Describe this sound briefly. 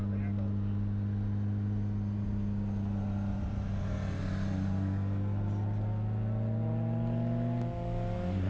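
Race car engine heard from inside the cabin under hard driving on track.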